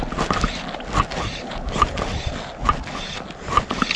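A short knock repeating evenly, a little under once a second, five times, over a faint rustle.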